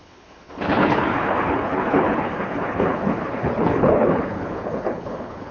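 Thunder: a sudden loud crack about half a second in, breaking into a long crackling, rolling rumble that slowly fades.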